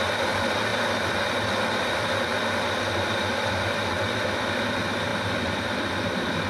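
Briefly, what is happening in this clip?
Stainless steel stovetop kettle heating on the hob, the water inside giving a steady rumbling hiss as it works toward the boil.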